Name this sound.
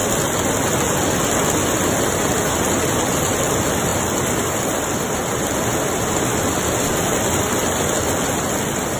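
rain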